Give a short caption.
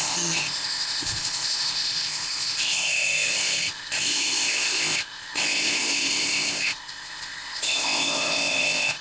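Handheld rotary carving tool with a bur grinding into a wooden owl carving, repeatedly pressed in and eased off. Its motor whine falls and rises in pitch as the load changes, with loud stretches of high grinding noise while the bur cuts.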